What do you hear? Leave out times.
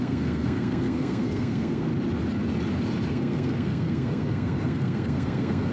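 Freight train of cement hopper wagons rolling past close by: loud, steady noise of steel wheels running on the rails.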